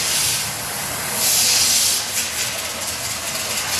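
Car workshop background noise: a steady hiss over a low rumble, with the hiss swelling louder for about half a second midway.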